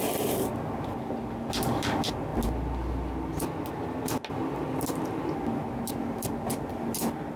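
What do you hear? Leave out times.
Small magnetic balls clicking and snapping together in quick, irregular clicks as they are placed, with a few short scrapes in between.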